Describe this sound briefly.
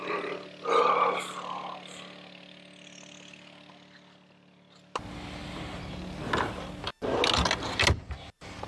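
A man's long, loud yawn over a steady low hum. After a cut, a run of irregular knocks and clatters as gear is handled in a ute's canopy drawer.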